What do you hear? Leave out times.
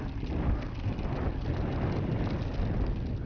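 Mountain bike rolling fast down a dirt and gravel trail: wind buffeting the action camera's microphone and tyres rumbling over the ground, with frequent small knocks and rattles from the bike over rough spots.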